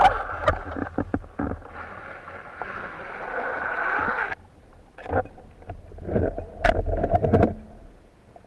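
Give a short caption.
Underwater speargun shot.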